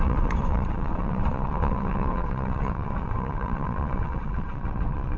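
Boat engine running steadily under a heavy low rumble, starting abruptly.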